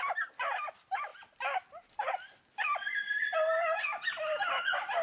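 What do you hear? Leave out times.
A pack of hounds baying in full cry as they run a hare's track, several voices overlapping.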